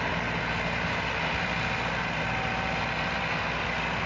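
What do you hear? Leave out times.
Massey Ferguson 375 tractor's four-cylinder Perkins diesel engine running steadily under load while pulling a 13-tine cultivator through the soil.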